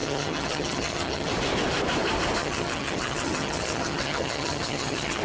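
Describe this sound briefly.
Durango & Silverton narrow-gauge steam train running steadily: a continuous rattle of wheels and coaches on the track, with a fast, even beat.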